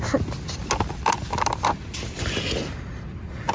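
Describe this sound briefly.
Peel-off lid being pulled off a plastic instant porridge pot.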